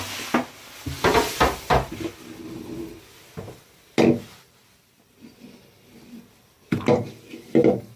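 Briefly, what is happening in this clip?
Tap water running with a boat's electric freshwater pump running under it in a steady hum.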